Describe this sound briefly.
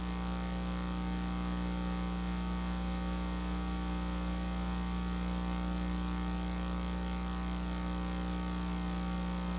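Steady electrical hum with a buzzy edge, mains hum carried on the recording's audio track.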